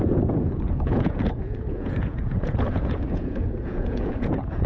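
Wind buffeting the camera microphone on a descending mountain bike, over the rumble of tyres rolling on a dirt trail and a wooden berm, with frequent short clicks and rattles from the bike.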